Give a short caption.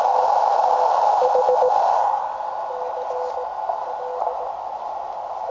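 Morse code (CW) from a distant New Zealand amateur station heard on a shortwave receiver: a weak tone keyed in dots and dashes under band hiss.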